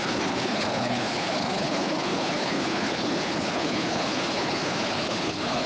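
Propeller airplane's piston engine running, a loud, steady, dense engine noise with no breaks.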